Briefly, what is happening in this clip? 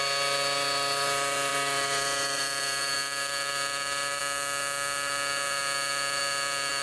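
Glow-engine (nitro) radio-controlled model helicopter, a Hawkpro 32, hovering: its engine and rotors make a steady buzzing drone that holds one pitch and swells slightly in loudness now and then.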